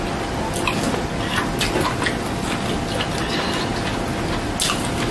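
Close-miked chewing of fufu and egusi soup: soft, wet mouth clicks and smacks scattered throughout, with one sharper click near the end.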